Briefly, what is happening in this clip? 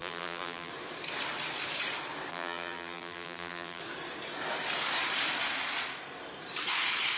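Metal-spinning lathe turning a large sheet-metal satellite dish while a tool presses the metal into shape: a steady mechanical running noise.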